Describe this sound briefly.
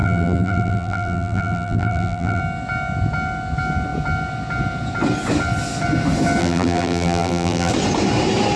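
Japanese level-crossing warning bell ringing in a steady, evenly repeating clang while an electric train approaches.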